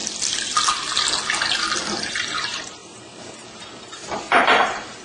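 Water being poured into a pressure cooker pot of washed rice and mung dal, running for about three seconds and then stopping. Near the end come two sharp clinks close together.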